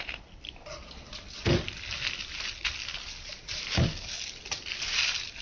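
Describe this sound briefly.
Handling of a Canon VI-L rangefinder camera as a lens is fitted to its mount.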